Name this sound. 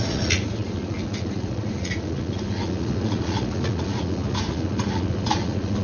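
water tap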